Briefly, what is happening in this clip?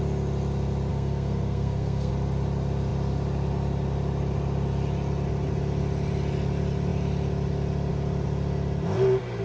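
BMW M4 Competition's S58 twin-turbo inline-six starting up through its quad exhausts.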